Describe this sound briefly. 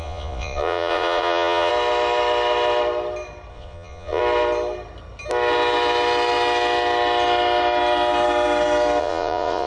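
Nathan K5LA five-chime air horn on an EMD SD40 diesel locomotive sounding the grade-crossing signal: long, long, short, long.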